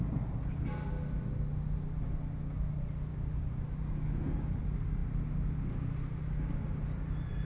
Kids in the park, Discharge (Gas barrel), Clammy cloudy, Binaural recordings, Zoom H4n+ Soundman OKM II